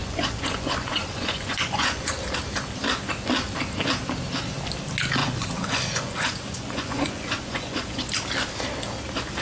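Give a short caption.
A person chewing food close to the microphone.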